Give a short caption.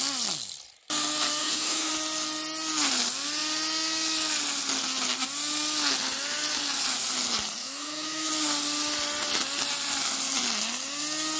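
Parkside PRT 550 A3 electric grass trimmer's 550-watt motor spinning its nylon line and cutting grass. The whine dips in pitch and recovers again and again as the line bites into the grass.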